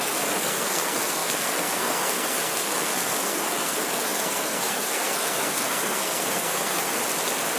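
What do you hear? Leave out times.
Steady rain: an even, unbroken hiss that stays at the same level throughout.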